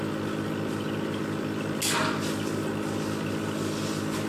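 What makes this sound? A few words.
aquarium pump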